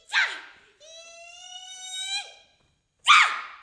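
A woman's voice giving a sharp cry that falls in pitch, then holding a long high note that rises slightly for about a second and a half before breaking off, then another loud falling cry near the end, with no words.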